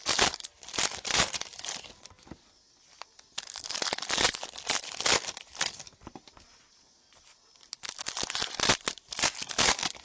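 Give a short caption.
Foil wrappers of basketball card packs crinkling as packs are torn open and handled.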